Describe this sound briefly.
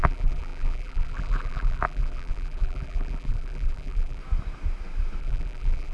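Wind buffeting a GoPro's microphone high on a building's edge: a loud, low, rapidly fluttering rumble.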